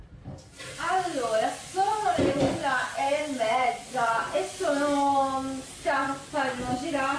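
A woman's voice talking, starting about half a second in after a brief lull, over a light background hiss.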